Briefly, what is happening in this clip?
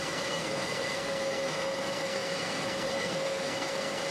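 Airbus A400M's TP400-D6 turboprop engines running at idle with the aircraft standing still: a steady, even drone with a clear whining tone that does not change.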